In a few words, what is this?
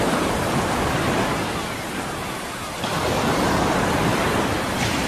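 ocean waves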